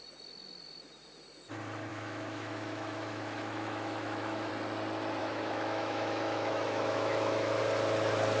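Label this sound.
boat motor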